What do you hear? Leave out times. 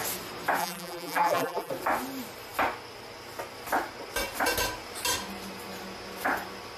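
A metal colander and pot clanking against each other and a stainless steel sink while boiled octopus is drained: about a dozen irregular sharp metal knocks.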